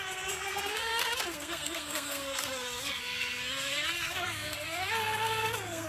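Atomik Barbwire RC racing boat's brushless electric motor whining as the boat runs across the water. The pitch rises and falls several times and the sound grows louder toward the end as the boat passes close by.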